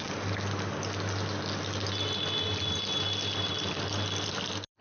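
Egg-and-breadcrumb-coated bhetki fish fillet deep-frying in hot oil in a kadai: a steady bubbling sizzle over a low hum. The sound breaks off for a moment near the end.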